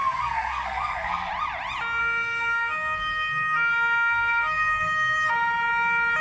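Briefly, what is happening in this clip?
Fire-brigade emergency vehicles' sirens passing on an emergency run.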